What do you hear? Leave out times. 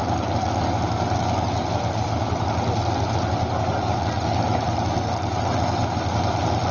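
Several demolition derby cars idling together at the starting line, a steady low engine drone with no crashes.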